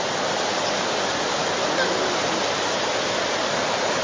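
Steady rush of a shallow, rocky stream running over rapids.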